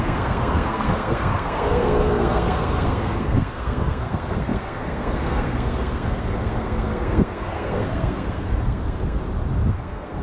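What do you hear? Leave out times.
Road traffic passing beside a moving bicycle, under a steady rumble of wind buffeting the camera microphone.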